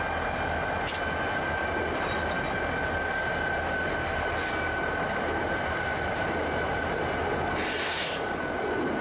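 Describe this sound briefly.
Diesel locomotives, including a CP Rail MLW M630 and Soo Line units, running with a steady high-pitched whine over a constant engine rumble.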